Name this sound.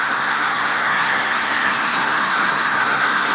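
sewing machine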